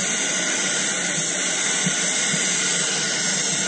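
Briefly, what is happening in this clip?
Gravity-feed spray gun hissing steadily as it sprays white direct-gloss paint onto a car panel, in a spray booth.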